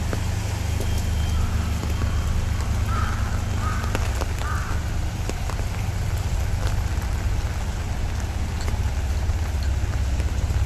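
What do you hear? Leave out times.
Steady rain falling, heard as an even hiss.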